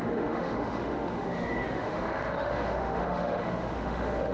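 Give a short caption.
Mil Mi-8MTKO helicopter flying past, the steady drone of its main rotor and twin turboshaft engines.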